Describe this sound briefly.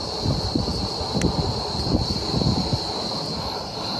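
Portable gas camping stove burner running steadily at full heat under a pot of water, a constant hiss with a steady high whistling tone, with uneven low rumbling beneath it. A few faint clicks.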